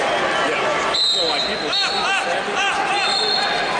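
Referee's whistle blown about a second in to start the wrestling, over the steady noise of a large arena crowd, followed by a run of short squeaks from wrestling shoes on the mat as the wrestlers tie up.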